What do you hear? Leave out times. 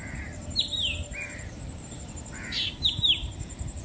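Birds calling in short chirps that fall in pitch, in quick runs of two or three, repeating over a low steady rumble.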